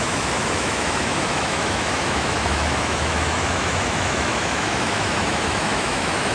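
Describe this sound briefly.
Steady rush of fast-flowing creek water running over rapids.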